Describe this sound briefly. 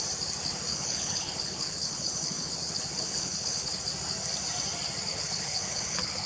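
A steady, high, slightly pulsing insect chorus fills the background, over a low steady hum like an idling motor.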